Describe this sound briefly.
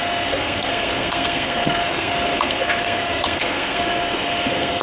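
Slow, uneven typing on a computer keyboard: about sixteen faint key clicks spaced irregularly, some in quick pairs.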